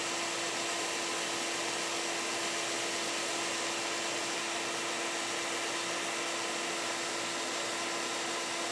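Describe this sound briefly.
A 1x30 belt sander runs steadily with a constant hum, while a steel pizza cutter wheel is held against the moving belt to grind its bevel.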